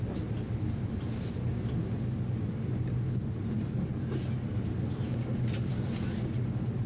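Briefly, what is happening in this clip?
Steady low rumble of a VR intercity train running at speed, heard from inside the passenger car, with faint scattered clicks and rattles over it.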